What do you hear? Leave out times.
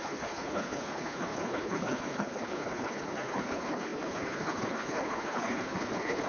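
Nilgiri Mountain Railway passenger coach running along the metre-gauge track: a steady, loud clatter of wheels on rails, heard from the open doorway.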